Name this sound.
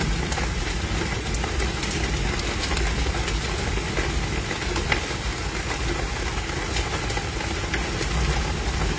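ambient noise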